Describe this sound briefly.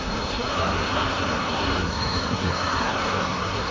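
A bee vacuum running steadily while its hose sucks honeybees off a clustered swarm, with the bees buzzing around the nozzle.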